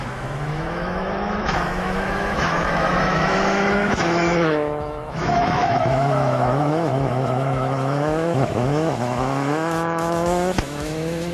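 Engine sound of a Subaru Impreza WRX STI rally car, as in the title's "real sound engine", revving up and dropping back in steps like gear changes. It falls off briefly around four and a half seconds in, then rises again. Tyre squeal and skidding come with it.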